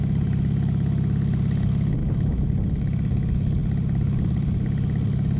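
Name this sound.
aircraft engine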